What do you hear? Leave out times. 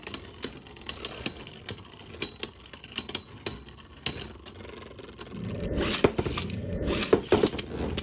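Two Fafnir Beyblade Burst tops, one Hasbro and one Takara Tomy, spinning on a clear plastic stadium floor, their tips scraping with sharp clicks each time they knock together.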